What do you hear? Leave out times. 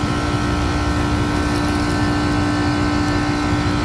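Trane XB13 central air conditioner condensing unit running steadily.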